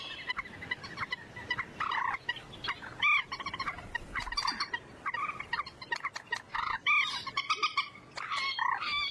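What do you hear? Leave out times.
Common moorhen calls: many short, sharp calls in quick succession.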